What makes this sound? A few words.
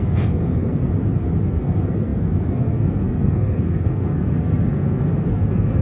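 car wash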